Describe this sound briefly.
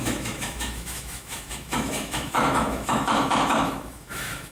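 A hand tool shaving a small hardwood turnbutton by hand: a series of short scraping cuts in bursts.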